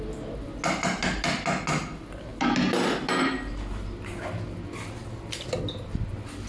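Kitchen cookware clatter: a cooking pot and utensils knocking, with a quick run of about six sharp knocks, then a louder clatter about two and a half seconds in and a few light clicks after.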